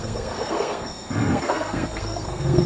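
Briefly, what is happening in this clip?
Sound-designed calls of a large dinosaur wallowing in water: several deep, drawn-out calls, with short splashes between them.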